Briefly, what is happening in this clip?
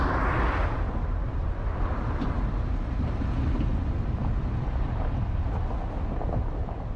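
Car driving at road speed: a steady low rumble of tyre and wind noise.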